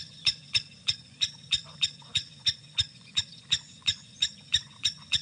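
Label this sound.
animal call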